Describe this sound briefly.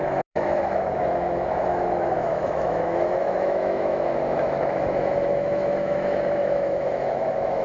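Lada Niva engine as the car comes down a grassy slope.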